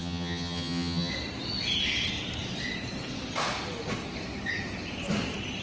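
Small birds chirping and twittering in short high calls, with two sharp knocks, one past the middle and one near the end.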